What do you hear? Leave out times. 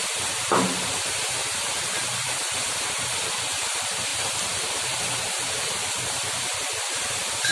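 Chicken and vegetables sizzling in a hot pan with a steady hiss, a metal spatula knocking against the pan now and then.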